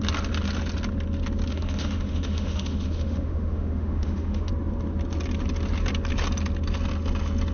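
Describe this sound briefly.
Plastic food packets being handled and opened, heard as scattered rustling and light clicking. Underneath runs a steady low hum with a faint constant tone.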